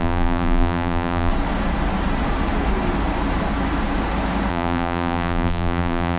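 Solaris Urbino 18 IV electric articulated bus heard from inside while driving, a steady rumble of road and running noise. A short, high hiss of air cuts in about six seconds in.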